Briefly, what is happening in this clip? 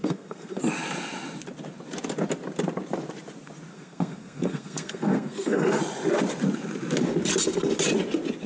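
Handling noises from a fibre-drum dust-collector bin being opened.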